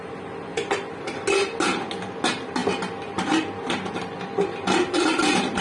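Pressure cooker lid clanking and clicking against the metal pot as it is fitted and closed, in an irregular string of knocks that starts about half a second in and is loudest about one and a half seconds in and again near the end.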